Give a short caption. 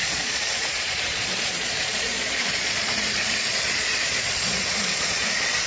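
Compressed-air gravity-feed spray gun spraying.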